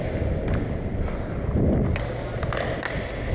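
Rumble of inline skate wheels rolling on a plastic sport-court floor, swelling twice, with a few sharp clacks of hockey stick and puck.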